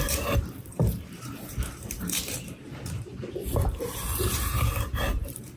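A large chef's knife slicing through raw meat on a wooden chopping board, with soft scraping and two sharp knocks as the blade comes down on the board, about a second in and again about three and a half seconds in.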